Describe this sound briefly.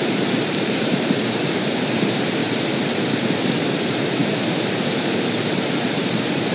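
Steady rain falling on a lake's surface, a continuous even hiss, with a few sharp single ticks of drops.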